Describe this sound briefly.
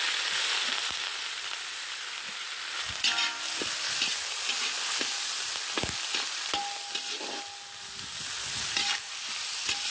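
Freshly added chopped onions sizzling in hot oil in an iron kadai.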